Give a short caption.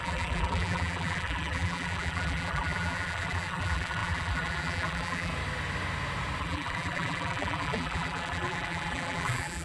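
Steady machine hum with several faint high whining tones.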